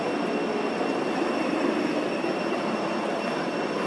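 Steady outdoor background noise with a faint, constant high-pitched whine over it; no distinct event stands out.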